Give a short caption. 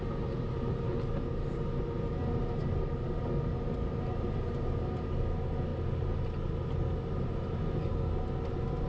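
Volvo L60H wheel loader's diesel engine running steadily under load as it plows through snow drifts. A deep drone carries a steady whine over it that drifts slightly in pitch.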